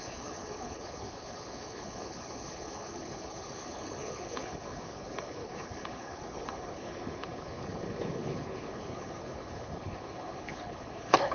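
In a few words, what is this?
tennis racket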